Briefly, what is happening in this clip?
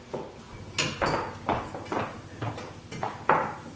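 Metal parts of a ceiling fan's canopy and mounting hardware clinking and knocking as they are fitted together at the ceiling mount.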